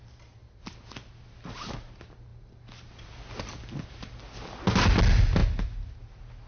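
Martial-arts uniforms rustling and feet shuffling on a mat, with a loud thud and rustle of a fall about four and a half seconds in, over a steady low tape hum.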